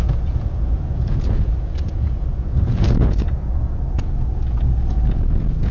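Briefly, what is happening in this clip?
Mini Cooper on the move, heard from inside the cabin: a loud, steady low rumble of engine and road noise, with a few short knocks from bumps along the way.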